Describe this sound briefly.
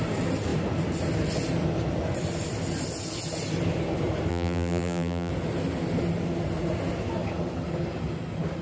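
A long freight train of container and tank-container wagons rolling steadily past, with a continuous rumble of wheels on rail. High-pitched wheel squeal comes and goes several times.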